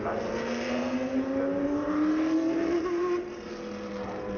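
Historic racing car engine accelerating on the circuit, its pitch climbing steadily for about three seconds, with a short drop about three and a half seconds in before it runs on.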